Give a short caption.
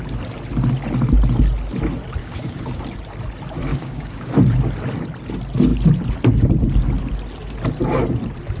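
Wind buffeting the microphone and water rushing along the hull of an RS300 sailing dinghy under way, rising and falling with the gusts, with a few brief knocks.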